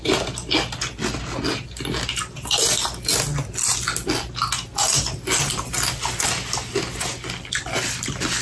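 A person biting into a taco and chewing close to the microphone: the bite, the loudest sound, comes at the very start, then a long run of irregular small crunches and mouth smacks.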